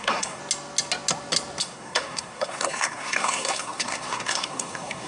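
Freshly quenched steel flat bit tongs being worked open and shut over the quench water: sharp irregular clicks, several a second, with water trickling and dripping, the clicks dying away near the end. The riveted joint is moving freely now that it has cooled.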